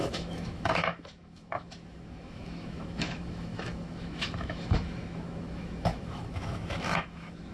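Kitchen handling sounds during food prep: a handful of irregular knocks and clinks of utensils and dishes on the counter, the loudest about half a second in and near the end, over a steady low hum.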